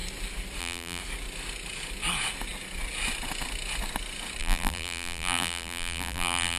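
Muffled rustling and handling noise from a GoPro in its waterproof housing as the wearer climbs over the top of a rope cargo net, with a low rumble throughout, a few sharp knocks and short bursts of hiss in the second half.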